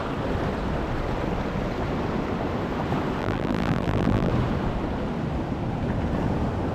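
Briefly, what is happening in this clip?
Ocean surf washing and surging against a rock ledge as a steady wash of noise, with some wind on the microphone.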